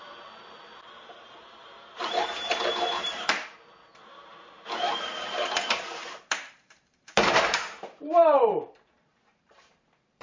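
Cordless drill turning the screw jack of a wooden load-test rig, run in two whining bursts of about a second and a half each as it pushes a plunger into a glued box under some 400 pounds of load. About seven seconds in comes a loud sudden burst, the box's bottom giving way, then a falling tone.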